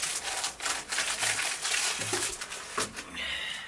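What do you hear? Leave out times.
Thin round flatbread being handled, folded and torn by hand: irregular rustling and crinkly tearing.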